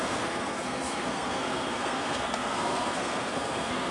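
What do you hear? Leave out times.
Steady engine and tyre noise heard inside a moving vehicle's cabin, with a few light clinks from something rattling.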